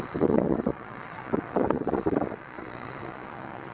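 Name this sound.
wind noise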